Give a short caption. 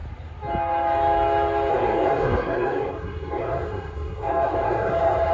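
Approaching train's multi-chime air horn sounding a series of long blasts with short gaps, the warning pattern for grade crossings, over a low rumble.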